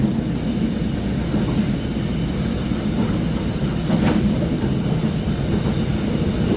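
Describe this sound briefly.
Steady low rumble of trains running side by side on adjacent tracks, heard from inside a passenger car as a Suin-Bundang Line class 351000 commuter train set is hauled past. A few faint clicks come through.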